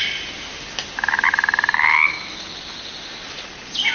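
A frog croaking once: a rapid rattling call about a second long that rises slightly in pitch at its end. A short bird chirp dies away just before it.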